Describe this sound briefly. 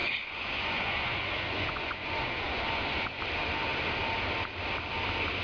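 Freight train of autorack cars rolling past: a loud, steady rumble of steel wheels on rail, with scattered sharp clicks.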